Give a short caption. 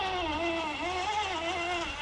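Electric motor and gearbox of a radio-controlled Ford Bronco scale crawler whining as it climbs over rock under the load of a towed boat trailer. The whine's pitch wavers up and down.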